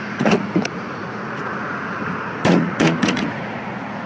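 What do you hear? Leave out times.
Pickup tailgate being handled.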